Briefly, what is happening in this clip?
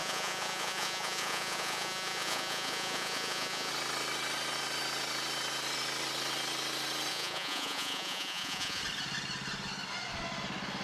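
Woodland Mills HM126 bandsaw sawmill's gasoline engine running.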